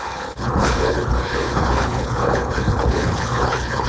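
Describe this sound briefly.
Wooden spatula stirring and scraping thickening gravy in a metal saucepan.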